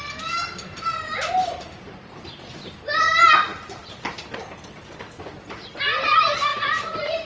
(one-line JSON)
{"title": "Wollankstraße, Berlin, Deutschland - Wollankstraße, Berlin - in front of a supermarket, shopping trolleys, customers", "date": "2012-10-13 12:26:00", "description": "Wollankstraße, Berlin - in front of a supermarket, shopping trolleys, customers. The supermarket is attracting many inhabitants of Soldiner Kiez. Sometimes they stop for a chat.\n[I used the Hi-MD-recorder Sony MZ-NH900 with external microphone Beyerdynamic MCE 82]\nWollankstraße, Berlin - Vor dem Supermarkt, Einkaufswägen, Kunden. Der Supermarkt zieht viele Einwohner aus der Umgegend an. Manchmal ist sogar Zeit für einen kurzen Schwatz.\n[Aufgenommen mit Hi-MD-recorder Sony MZ-NH900 und externem Mikrophon Beyerdynamic MCE 82]", "latitude": "52.56", "longitude": "13.39", "altitude": "48", "timezone": "Europe/Berlin"}